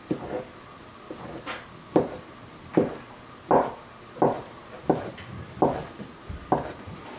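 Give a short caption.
Kitchen knife chopping through a sheet of fresh pasta dough onto a wooden butcher-block counter. A few soft taps come first.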